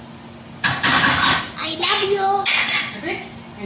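Dishes and metal cookware clattering as they are handled at a kitchen counter, starting about a second in with a run of sharp clinks and knocks over the next two to three seconds.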